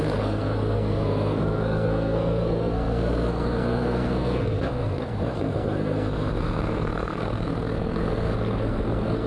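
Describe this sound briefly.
BMW F800GS parallel-twin motorcycle engine heard through its open exhaust, cruising at low, fairly steady revs.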